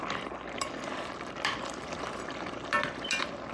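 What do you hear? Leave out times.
Tomato-and-pepper stew sauce sizzling in an enamelled pot as fried beef chunks are stirred through it with a metal spoon. The spoon makes irregular clicks and scrapes against the pot over the steady sizzle.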